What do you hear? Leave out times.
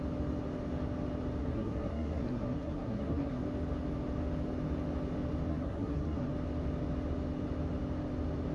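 Volvo B7TL bus's six-cylinder diesel engine running steadily, heard from inside the saloon, with the loud, constant whine of its engine cooling fan over the low drone.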